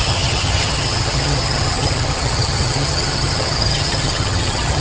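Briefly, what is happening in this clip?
A chorus of insects: a steady shrill drone.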